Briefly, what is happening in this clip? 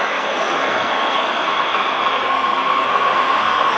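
A passing vehicle: a steady rushing noise.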